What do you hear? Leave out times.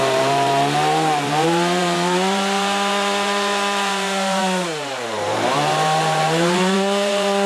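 Stihl two-stroke chainsaw cutting into a wooden carving block at high revs, its pitch sagging each time the chain bites.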